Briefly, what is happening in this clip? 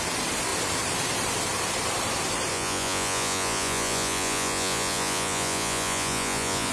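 Richpeace Dynamic multi-head computerized embroidery machine running, its many needle heads stitching lace at once. It makes a steady, loud mechanical noise with a low hum underneath.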